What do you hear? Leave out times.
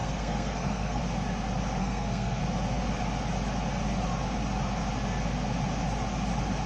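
Steady background machine noise with a low hum runs unbroken.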